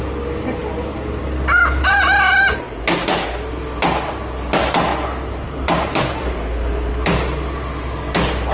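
Irregular hammer blows on the timber beams of a wooden house frame, about a dozen sharp knocks. A rooster crows once about a third of the way in, and another crow begins near the end.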